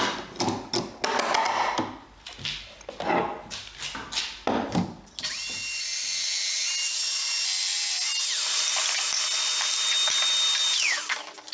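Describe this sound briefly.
Bench-dog lever clamps clicking and knocking as they are set into the workbench holes and tightened on pine pieces, for most of the stretch.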